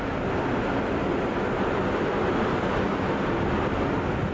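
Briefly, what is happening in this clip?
Loud, steady rushing noise of machinery on a cruise ship's open top deck, said to be so loud because of a water cleaner.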